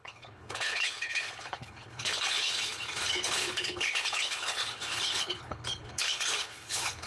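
Glass bottles clinking and rattling against each other in a rapid, continuous jangle, over a steady low hum.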